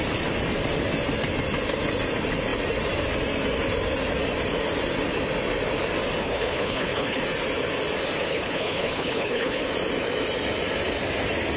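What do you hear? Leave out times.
Freight train cars rolling steadily past at close range, with a continuous loud rumble and rush of wheels on rail.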